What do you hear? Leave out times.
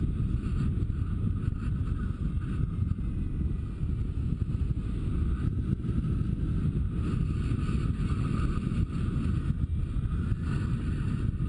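Steady wind rushing over the microphone of a camera mounted on a paraglider pilot in flight, a loud, even low rush without breaks.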